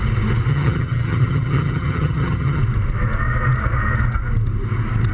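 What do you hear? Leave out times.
Toyota 86 / Scion FR-S's flat-four engine running under load on track, heard from inside the cabin, with a steady low drone and wind rushing in. A higher wavering tone rises and fades several times.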